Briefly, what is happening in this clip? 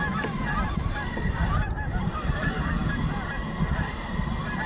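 A flock of geese honking, many calls overlapping, over a low steady hum.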